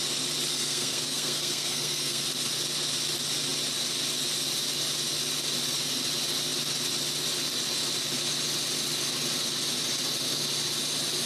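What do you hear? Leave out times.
TIG welding arc burning steadily: a continuous buzzing hiss over a low steady hum.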